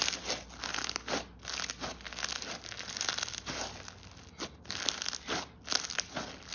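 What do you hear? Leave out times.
Bead slime being squeezed, folded and pressed between the hands, making repeated crackly, crunching pops with each press.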